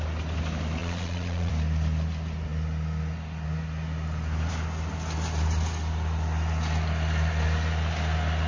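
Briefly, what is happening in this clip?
Komatsu D20 small crawler bulldozer's diesel engine running steadily under load while it pushes dirt, with short bursts of clicking and clanking now and then.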